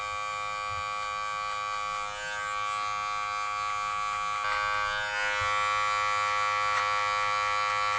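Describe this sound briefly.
Cordless electric hair clipper buzzing steadily as it cuts a short fade on the back and sides of the head.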